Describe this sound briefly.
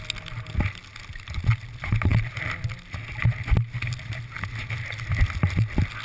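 Skis sliding through deep snow, with frequent sharp knocks and thumps of the jostled camera.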